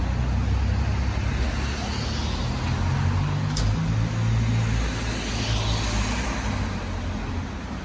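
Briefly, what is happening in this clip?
Road traffic on a town street: cars passing one after another.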